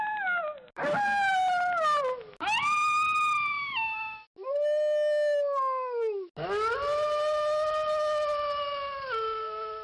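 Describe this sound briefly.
Wolves howling.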